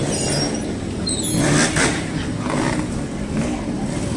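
Several motorcycle engines running, with a louder surge of revving about two seconds in.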